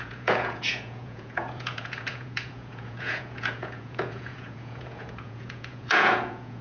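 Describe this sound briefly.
Flathead screwdriver prying at the small white plastic clips of an M600-series SMART Board's metal rail: irregular sharp clicks and short scrapes.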